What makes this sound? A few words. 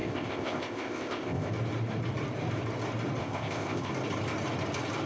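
roller coaster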